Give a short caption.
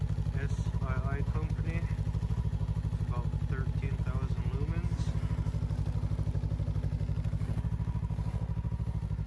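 Ski-Doo Tundra LT's 600 ACE three-cylinder four-stroke engine idling steadily, an even, rapidly pulsing low hum.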